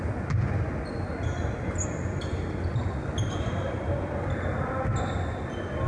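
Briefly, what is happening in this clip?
Basketball being dribbled on a hardwood gym floor.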